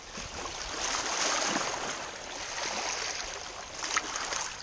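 Small waves washing and splashing against the rocks of a breakwater, swelling about a second in and easing off toward the end.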